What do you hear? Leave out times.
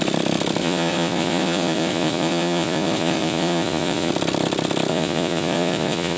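1946 Maytag Model 72 twin-cylinder two-stroke engine, fitted with a muffler, being kick-started.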